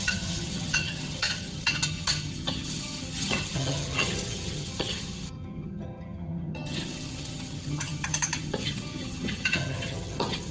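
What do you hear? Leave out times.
Spiced paste of blended garlic, shallots and bird's eye chillies sizzling in hot oil in a wok, stirred with a metal spatula that scrapes and clacks against the wok several times.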